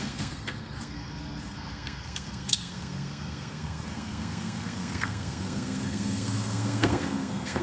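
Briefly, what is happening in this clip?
A few sharp metallic clicks and knocks of a wrench on the bolts of a car's engine breather (PCV) housing.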